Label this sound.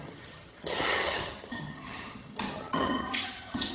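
slurping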